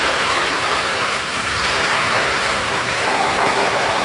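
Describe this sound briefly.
Steady hiss of heavy rain mixed with the noise of road traffic, motorbikes and cars.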